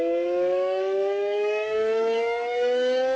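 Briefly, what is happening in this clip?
Outdoor severe weather warning siren winding up.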